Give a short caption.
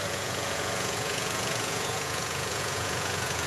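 Off-road buggy engine running steadily while the buggy drives along, heard from on board with a constant rush of road and wind noise.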